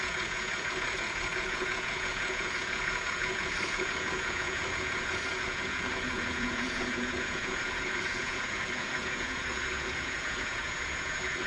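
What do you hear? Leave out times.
Milling machine running with an end mill cutting the steady rest casting under power table feed: a steady, even machining sound that eases slightly as the cut goes on.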